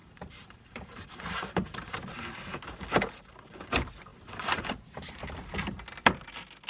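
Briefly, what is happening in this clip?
Irregular plastic clicks, knocks and rustling as a car's headliner and roof trim are worked loose by hand.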